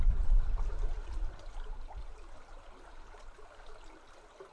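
Rushing river water: a steady hiss with a deep rumble underneath that eases after about two seconds and returns near the end.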